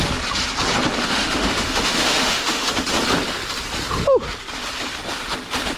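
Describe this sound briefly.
Mountain bike descending a steep trail: continuous rush of wind on the action camera's microphone and rough rumbling of the tyres over leaf-covered dirt.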